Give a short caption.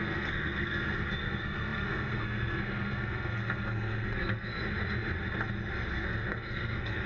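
Stock car's engine running at a steady pace, heard from inside the cockpit as a loud, even drone with rumble from the chassis and track.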